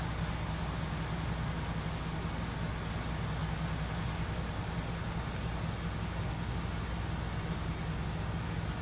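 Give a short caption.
Steady engine drone over a low rumble, level and pitch unchanging throughout, with faint steady tones above it.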